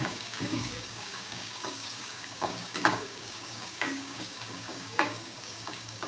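Small onions (shallots) and green chillies sizzling in hot oil in a kadai as they are sautéed, with a spoon scraping and knocking against the pan as they are stirred. The sharpest knocks come about three and five seconds in.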